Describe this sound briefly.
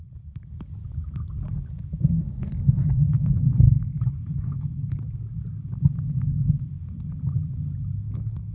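Muffled underwater sound picked up by a submerged camera: a low rumble of moving water that swells and fades, with scattered sharp clicks and knocks.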